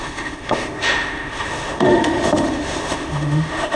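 Hard plastic knocks as PVC pipe and elbow fittings are handled and fitted together, the loudest about two seconds in, with a short stretch of rubbing noise about a second in.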